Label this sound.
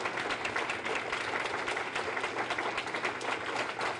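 audience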